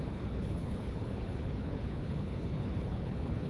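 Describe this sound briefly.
Steady low rumbling background noise, even throughout with no distinct events.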